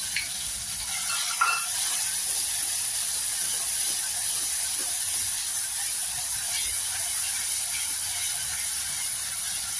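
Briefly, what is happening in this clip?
Onion, ginger and garlic paste frying in hot oil in an aluminium pan with a steady sizzle, while a steel spoon scrapes and clicks against the pan as it is stirred.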